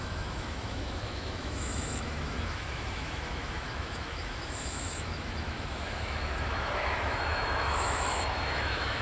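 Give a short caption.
Boeing 767-300 airliner on final approach, the jet noise of its two turbofan engines growing steadily louder as it comes in low.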